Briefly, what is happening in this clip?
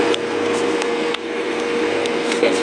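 Gold 'N Hot standing hooded hair dryer's blower running with a steady hum and a single steady tone, with a few sharp clicks from its setting dials being handled.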